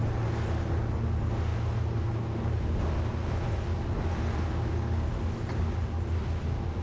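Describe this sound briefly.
Fishing boat's engine running steadily while under way, a constant low drone over the rush of water along the hull and wind on the microphone.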